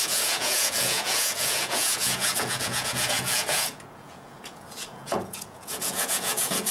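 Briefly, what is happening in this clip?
Sandpaper on a hand-held sanding block rubbing back and forth over a flat maple board in quick strokes.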